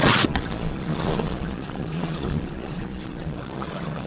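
Kayak out on calm open water: a steady low hum with light wind and water noise. A loud rushing noise opens the sound and stops about half a second in.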